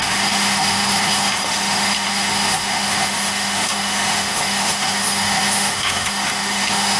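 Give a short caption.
MIG welder arc crackling and hissing steadily while running a bead on two clamped steel pieces. The bead is laid in two runs.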